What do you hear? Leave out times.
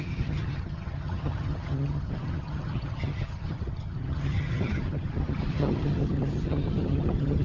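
Wind buffeting the camera microphone in a steady low rumble, with choppy water slapping against a kayak.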